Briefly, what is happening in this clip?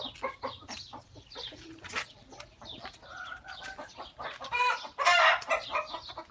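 Chickens clucking in a coop.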